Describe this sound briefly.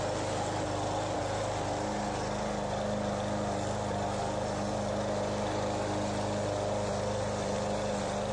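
Gasoline walk-behind rotary lawn mower running steadily at a constant engine speed while cutting grass, loud and close as heard at the handle.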